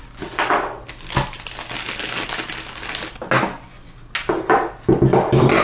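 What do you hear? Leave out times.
Plastic packaging bag crinkling and rustling as a steel monitor pole-mount bracket is unwrapped from its box, with scattered clicks of cardboard and parts being handled.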